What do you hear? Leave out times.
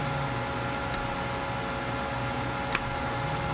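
Steady machine hum: a low drone with a few constant higher tones.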